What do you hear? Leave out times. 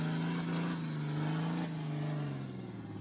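Lifted Ram heavy-duty pickup's engine held at high revs through a burnout, the rear tires spinning and smoking on the pavement.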